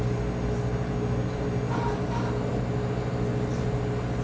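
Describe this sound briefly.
Steady low hum with a few fixed tones.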